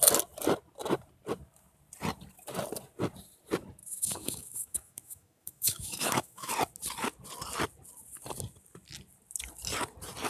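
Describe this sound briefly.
Ice cubes being bitten and chewed right at the mouth, picked up close by an earphone microphone: runs of sharp crunching cracks in bursts.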